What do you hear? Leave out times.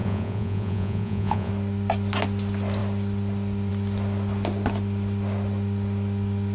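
Steady low electrical hum with a few small, sharp clicks from handling a crochet hook and a thread-wrapped wire stem.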